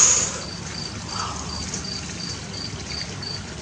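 A cricket chirping steadily, about three short high chirps a second, over low steady background noise. A brief hiss at the very start is the loudest sound.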